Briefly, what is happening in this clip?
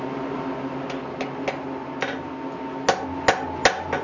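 Hand hammer striking a hot iron bar on an anvil, forging the strap of a ladle handle.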